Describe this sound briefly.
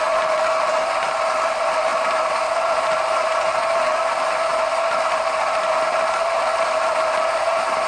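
Yang-Chia 480N electric coffee grinder's titanium-coated conical burrs grinding 20 g of beans: a steady, somewhat loud and odd-sounding whine over a gritty rasp.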